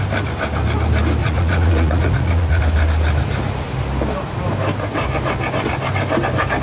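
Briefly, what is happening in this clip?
Hive tool scraping sticky propolis off a wooden beehive body in quick, repeated strokes. It comes in two spells.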